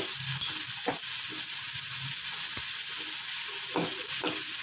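Chopped onions sizzling in hot oil in a metal pan, with a steady high hiss, while a spoon scrapes across the pan about four times as they are stirred.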